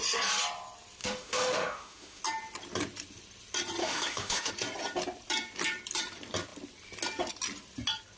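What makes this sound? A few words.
cooking pot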